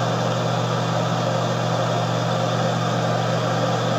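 A steady low hum with a faint even hiss underneath, unchanging throughout: background noise of a small room.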